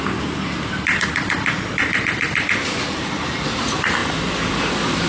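Lovebird giving short, sharp chirps in two quick runs of five or six, about eight a second, then one more chirp over a second later.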